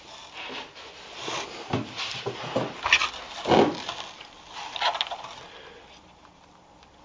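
Irregular scraping and rustling of handling: hands and clothing moving over a workbench and light fittings, loudest a little before halfway, then dying down for the last couple of seconds.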